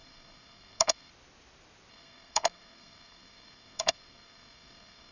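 Computer mouse button clicking: three quick double clicks, about a second and a half apart, over faint room tone.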